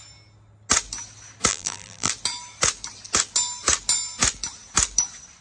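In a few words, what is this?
pistol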